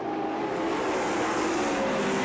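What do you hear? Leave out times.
A field of super late model race cars running on a short oval track, their V8 engines at racing speed.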